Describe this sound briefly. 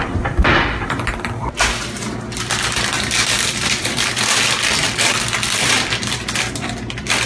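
A few sharp knocks.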